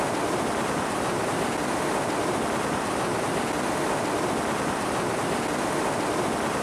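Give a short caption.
River rapids rushing: a steady roar of white water around a paddled raft.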